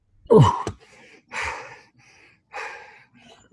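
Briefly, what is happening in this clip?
A man breathing hard from exertion during push-ups: forceful exhales, four of them voiced like short grunts.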